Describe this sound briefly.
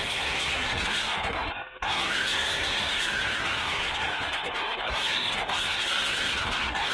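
JLX Overdrive toy RC car's electric drive motor and gears whining loud and close, heard from a camera mounted on the car.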